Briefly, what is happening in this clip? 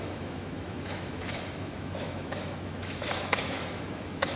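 Wooden chess pieces set down hard on a wooden board and chess clock buttons pressed in quick succession during a blitz game: irregular sharp knocks and clicks, a dozen or more, over a steady low background hum.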